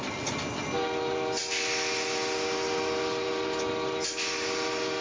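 Locomotive air horn heard from inside the cab of a VIA Rail F40PH-2, sounding one long chord blast that starts about a second in and is held on, over the running of the train. A rushing hiss rises with the horn about one and a half seconds in and drops out about three seconds later.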